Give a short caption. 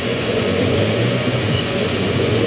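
Rental go-kart engines idling steadily while the karts wait in the pit lane.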